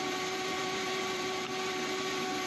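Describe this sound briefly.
Dust collector running steadily on a Kreg Foreman pocket-hole machine.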